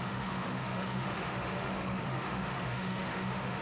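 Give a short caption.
The four Allison T56 turboprop engines of a C-130H Hercules running as it taxis.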